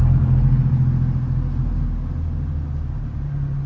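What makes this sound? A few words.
rumble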